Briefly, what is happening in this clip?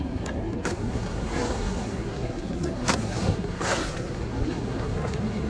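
Wind buffeting the microphone over choppy sea water lapping at a small outrigger boat.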